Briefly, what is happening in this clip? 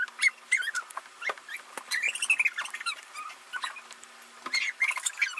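Vinyl electrical tape being pulled off the roll and wound around a wire splice: short squeaky, crackling peels that stop and start.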